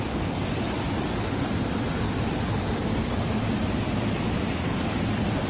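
A small waterfall pouring over a rock ledge into a pool: a steady rush of falling water.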